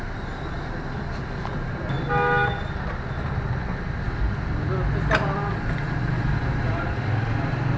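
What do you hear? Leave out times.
Electric juice extractor running with a steady low hum as whole apple-mangoes are fed in and crushed.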